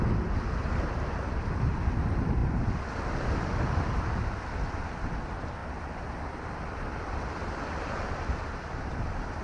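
Small waves washing up on a sandy beach, with wind buffeting the microphone in a steady low rumble.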